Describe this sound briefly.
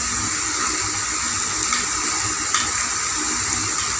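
Hot oil sizzling and bubbling steadily as a batch of chayote pakodas deep-fries in a kadai, with a few light clicks of the metal skewer against the pan as they are stirred.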